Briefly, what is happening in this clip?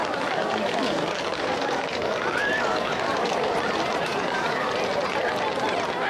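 A crowd of spectators chattering while fireworks burn.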